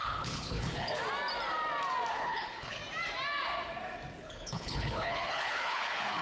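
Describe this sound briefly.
A volleyball rally in an echoing indoor hall: sharp hits of the ball and sneakers squeaking on the wooden court, over players' calls and crowd noise.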